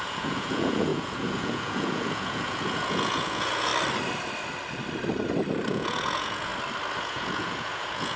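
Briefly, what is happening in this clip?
Kubota tractors' diesel engines running steadily under load as they pull disc ploughs through dry soil, with uneven low rumbling under a steady engine note.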